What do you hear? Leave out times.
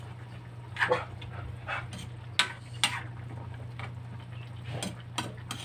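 Metal spatula stirring vegetables in a steel wok.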